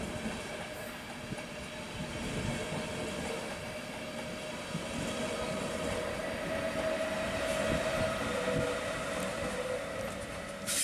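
ÖBB double-deck Cityjet coaches and a class 1116 Taurus electric locomotive rolling past, the wheels rumbling and knocking over the rails. A steady humming tone swells in the middle. A brief high-pitched screech comes near the end.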